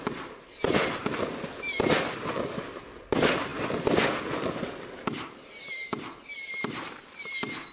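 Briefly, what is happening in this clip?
Nico 'Dresden' 36-shot 25 mm firework battery firing.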